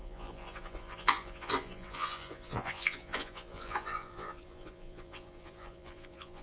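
A metal spoon scooping and stirring through coconut curry in a wooden bowl, with a low thump at the start and a few sharp clicks and scrapes of the spoon in the first half; a faint steady hum runs underneath.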